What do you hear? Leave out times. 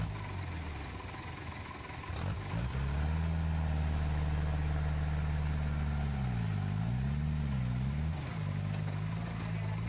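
Heavily loaded palm-fruit truck's diesel engine running.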